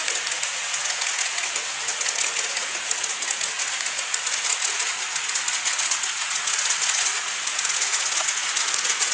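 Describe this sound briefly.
An N-scale KATO model of a JR Kyushu 415 series electric train running on layout track: a steady high-pitched hiss and rattle of the wheels on the rails and the running motor.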